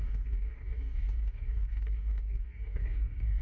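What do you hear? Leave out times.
Riding noise from a bicycle over snow, picked up by a handlebar-mounted camera: a loud, steady low rumble of wind buffeting the microphone and road noise, with frequent small clicks throughout.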